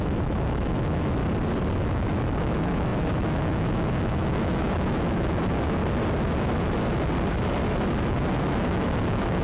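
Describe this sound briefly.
Yamaha R6's inline-four engine running at freeway speed under loud wind rush on the rider's camera microphone.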